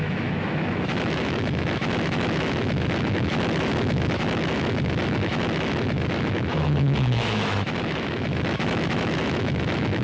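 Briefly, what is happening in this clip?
Piston aircraft engines running in a steady, loud roar.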